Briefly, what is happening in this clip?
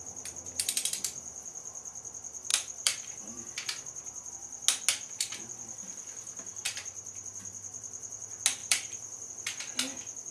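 Torque wrench on the main bearing cap bolts of a Ford 302 V8, set to 30 for the first tightening step.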